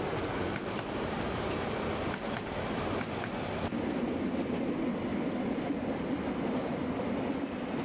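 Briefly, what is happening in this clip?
Train running sounds: the working of the Brockenbahn's narrow-gauge steam train climbing up the Brocken, mixed with H0 model trains running over the layout's track.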